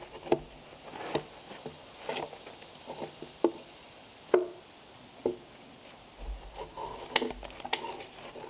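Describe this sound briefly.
Drawknife peeling bark off a green log.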